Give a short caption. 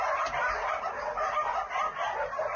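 A pack of dogs barking and yapping at once, a continuous din of many overlapping barks.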